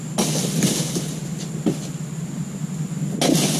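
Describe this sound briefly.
An oil palm harvester's dodos, a chisel blade on a long pole, being jabbed again and again into the base of a palm frond: a run of separate chopping strikes with cracking and rustling.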